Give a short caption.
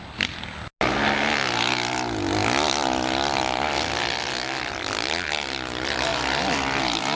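Motocross dirt bike engines revving up and down repeatedly as the bikes ride the track and jump.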